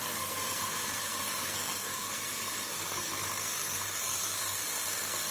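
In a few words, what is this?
lathe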